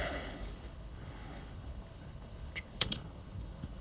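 A few faint, sharp clicks about three seconds in, from small pliers and fine wire being handled.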